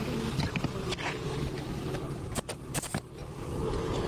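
A steady low motor drone runs under asphalt-shingle roofing work. Several sharp clacks and knocks come about a second in, with a tighter cluster about two and a half to three seconds in.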